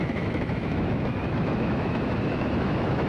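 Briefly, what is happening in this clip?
Steady rumble and wind rush of a moving road vehicle heard from on board.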